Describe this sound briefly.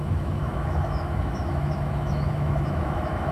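A CAF Urbos light-rail tram approaching along the line.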